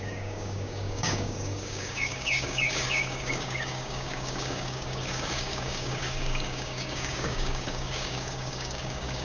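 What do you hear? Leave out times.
Thick curry gravy with mutton koftas simmering and bubbling in a steel karahi while a silicone spatula stirs it, over a steady low hum.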